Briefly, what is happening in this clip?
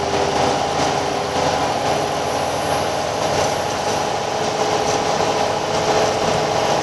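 Inside a Scania L94UB Wright Solar single-deck bus under way: the engine and driveline drone steadily with a whine, over road noise.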